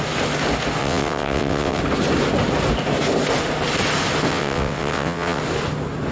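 Plastic rustling and vinyl rubbing: a plastic raincoat brushes against an inflated vinyl paddling pool as the pool is pushed and squashed, in uneven swells of noise.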